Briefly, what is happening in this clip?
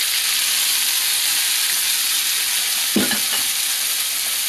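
Freshly added diced tomatoes frying with onions in hot vegetable oil in a frying pan.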